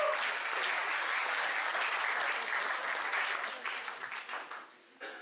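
Audience applauding, the clapping thinning out about four seconds in and dying away about a second later.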